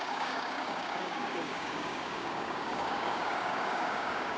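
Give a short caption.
A diesel city bus running close by, over the steady noise of street traffic.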